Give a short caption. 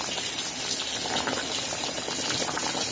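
Pot of curry chicken boiling hard on a stove: steady bubbling and popping of the thick sauce.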